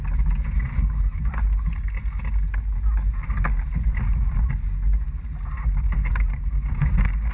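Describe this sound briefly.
Polaris RZR XP 1000 side-by-side's parallel-twin engine running under way over a rocky trail, a steady low rumble.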